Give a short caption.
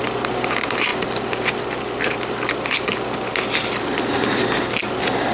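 Foil origami paper crinkling and crackling as fingers fold, press and pop out its creases: irregular small sharp clicks and rustles.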